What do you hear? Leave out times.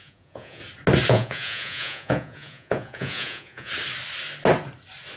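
Spatula stirring shortcrust dough in a plastic bowl: repeated scraping strokes through the dough, with several sharp knocks of the spatula against the bowl.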